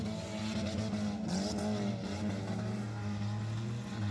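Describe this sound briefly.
Several stock car engines revving hard as the cars slide through a dirt-track bend, their pitch wavering up and down.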